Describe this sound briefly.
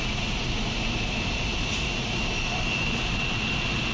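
Dubai Metro train running at speed: a steady low rumble with a thin, steady high whine over it.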